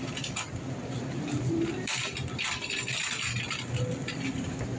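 Light clinking and rattling over steady shop background noise, with a few louder clattering rattles about one and a half to three seconds in.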